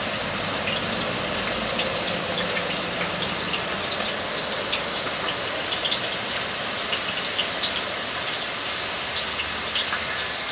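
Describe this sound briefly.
Water boiling in a heated vapor phase soldering pan, a steady hiss with small scattered crackles and pops. The water layer on top of the Galden is boiling off, holding the pan at about 100 °C until it is gone.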